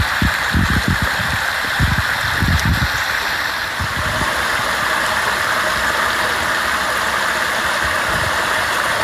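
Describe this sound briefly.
Steady rushing and splashing of a shallow creek spilling over small rock-ledge waterfalls.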